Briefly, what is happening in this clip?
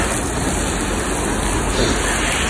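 Water from a garden hose spray nozzle rinsing wash foam off a car's bodywork: a steady hiss of spray hitting the paint and glass.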